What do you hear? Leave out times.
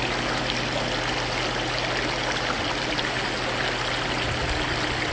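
Small stream of water running over a low step in its rocky bed: a steady rush of flowing water.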